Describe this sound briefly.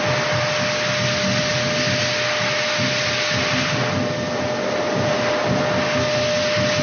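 An electric blower-type machine running steadily: an even rushing hiss with one constant whine held at a single pitch.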